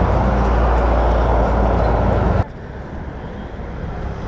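Loud roadside traffic noise with a steady low engine drone. It cuts off abruptly about two and a half seconds in, leaving quieter road noise.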